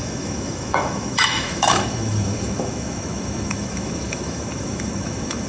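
Three sharp clinks of a stainless steel mixing bowl and spatula knocking together, close together about a second in, while cake batter is scraped out and poured.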